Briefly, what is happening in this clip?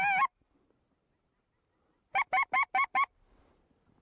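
A hand-blown goose call used by a hunter, sounding honks close to the microphone.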